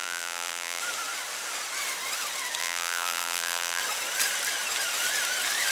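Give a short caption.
Running water of a shallow stream.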